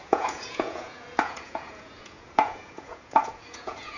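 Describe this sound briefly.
A plastic spatula scraping and knocking against a glass mixing bowl while thick cream is scraped out into a glass baking dish: a run of irregular clicks and scrapes.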